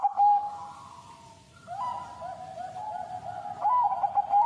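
Bangkok-strain zebra dove (perkutut) cooing: a few loud hooked coo notes at the start, a softer lull, then from about two seconds in a long run of quick short coos that swells loud again near the end.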